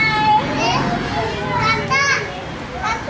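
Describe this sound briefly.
Young children's high-pitched voices calling out as they play.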